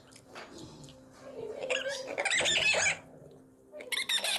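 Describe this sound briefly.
Macaque calling.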